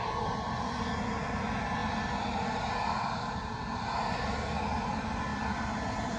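Cordless leaf blower running steadily: a continuous rushing of air with a faint motor whine, dipping slightly about three and a half seconds in.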